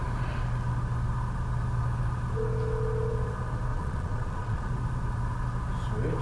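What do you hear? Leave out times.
Steady low mechanical hum of room machinery in a large hall, with a fainter steady higher whine above it and a few faint brief sounds.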